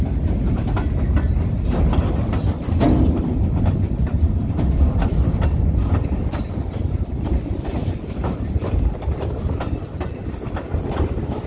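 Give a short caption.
Freight train cars (boxcars and covered hoppers) rolling past close by.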